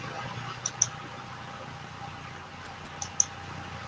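Two quick double clicks of a computer mouse button, one about a second in and one near the end, over near silence.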